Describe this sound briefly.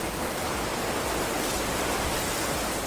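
Heavy rain in a severe storm: a loud, steady rush of noise.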